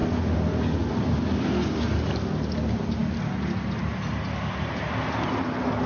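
A steady, loud, low engine drone.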